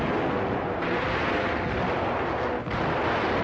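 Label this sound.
machine gun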